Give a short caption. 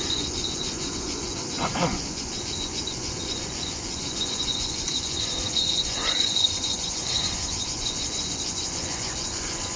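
Summer insects chirring steadily, a high continuous drone that swells and fades at times.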